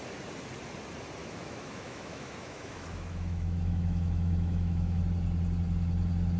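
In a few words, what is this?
river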